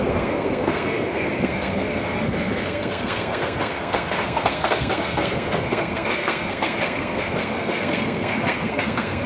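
Passenger train running at speed, heard from an open doorway of one of its coaches: a steady rumble of wheels on the rails with irregular clicking and clattering, and a faint steady high whine.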